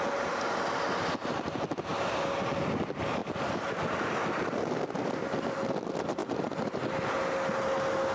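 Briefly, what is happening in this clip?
Airbus A330-300 airliner on final approach.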